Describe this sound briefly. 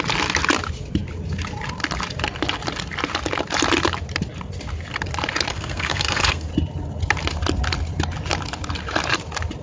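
Hands squeezing and crumbling a water-soaked sand-cement block in a basin of water: irregular wet crunching and crackling, with squelches and small splashes.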